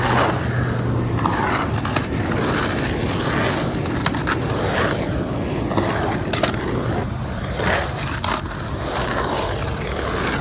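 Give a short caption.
Skateboard wheels rolling on a concrete skate bowl, a steady rumble broken now and then by sharp clacks of the board.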